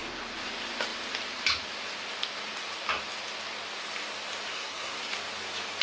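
Noodles deep-frying in a wok of hot oil: a steady sizzle and crackle, with a few sharper pops scattered through it.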